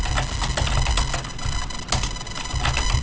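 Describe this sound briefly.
Typing on a computer keyboard: a run of irregular keystrokes, entering DiskPart commands in a command prompt. A faint steady hum sits underneath.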